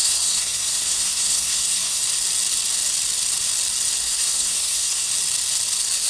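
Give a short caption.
LEGO Technic gear train, stepped up from an electric motor, spinning its top disc at about 7,600 rpm with a loud, high, even whir of fast-meshing plastic gears.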